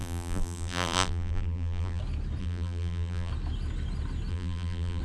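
Steady low wind rumble buffeting the microphone, with a short rushing whoosh about half a second in.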